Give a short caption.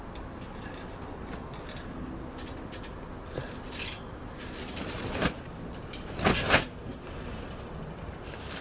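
A glass swing-top jar clinking and knocking now and then as water is poured from it around a potted cutting, over a steady low hiss.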